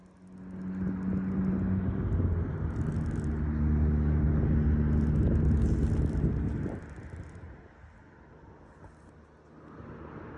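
A motor vehicle's engine passing: a steady, pitched engine hum comes up about half a second in, stays loud for several seconds and fades about six and a half seconds in, with a fainter swell of engine noise near the end.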